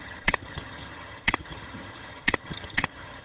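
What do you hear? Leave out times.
Computer mouse button clicks: about nine sharp, separate clicks at uneven intervals, some in quick pairs.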